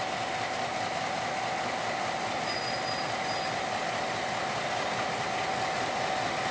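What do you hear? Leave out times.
Diesel locomotive hauling a long freight train slowly past, its engine drone mixed with wheel and wagon noise on the rails and a steady high whine. The sound grows a little louder as the locomotive draws level.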